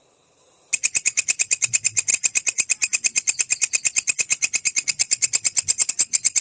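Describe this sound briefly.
Walang kecek katydid stridulating.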